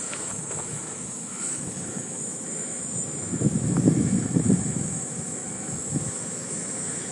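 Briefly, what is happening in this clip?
Steady, high-pitched chirring of insects in the scrub.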